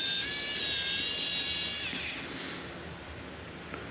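Small cordless electric screwdriver with a hex bit, its motor running with a high whine that rises slightly in pitch, then released and spinning down about two seconds in.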